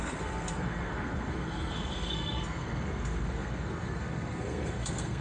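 Steady low outdoor background rumble, with a few faint clicks about five seconds in.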